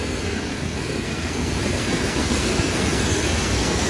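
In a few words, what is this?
freight train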